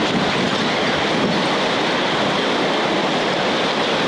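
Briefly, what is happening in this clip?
Hurricane wind and driving rain: a loud, steady rushing noise that does not let up.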